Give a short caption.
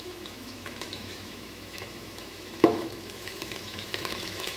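Tamarind broth with onions and curry leaves simmering in a metal pot, a steady faint sizzle.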